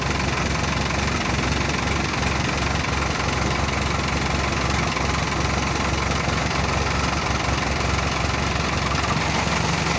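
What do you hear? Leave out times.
Diesel tractor engines running.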